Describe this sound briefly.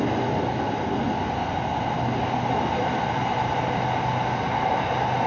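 SRT Red Line electric commuter train heard from inside the car while running at speed on the elevated track: a steady rumble of wheels and running gear with a low, even hum underneath.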